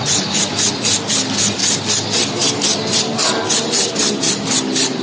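Aerosol spray-paint can hissing as grey epoxy primer is sprayed onto a motorcycle wheel rim. Behind it is a steady, fast, high rhythmic pulsing of about four beats a second.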